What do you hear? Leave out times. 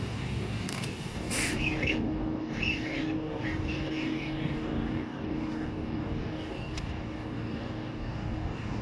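A steady low mechanical rumble and hum.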